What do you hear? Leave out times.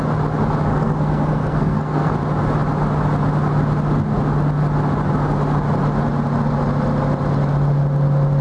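Chevrolet V8 engine drone and tyre and road noise heard from inside the car's cabin while cruising at steady motorway speed; a loud, steady low hum that shifts slightly in pitch now and then.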